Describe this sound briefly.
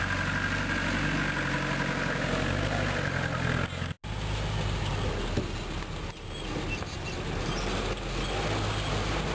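Land Rover engines running and revving as the vehicles work through mud. Three edit cuts briefly break the sound.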